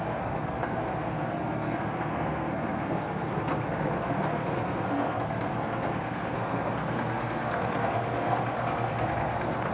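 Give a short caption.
Tractor engine running steadily under load while its rear rotary tiller churns old rice-husk litter, breaking up the clumps.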